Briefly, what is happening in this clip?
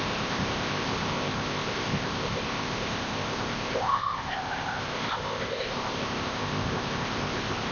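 Rushing stream water pouring over rocks in a steady, continuous rush.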